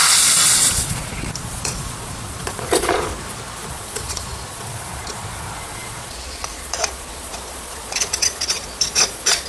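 Hot, freshly welded metal piece quenched in a tray of water, sizzling with a loud hiss that fades over about a second. Scattered clicks and knocks of metal parts being handled follow.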